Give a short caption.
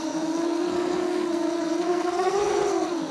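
Shendrones Squirt V2 FPV quadcopter's motors and propellers whining in flight. The pitch rises and falls in quick swoops as the throttle is worked, a throttle the pilot found very sensitive.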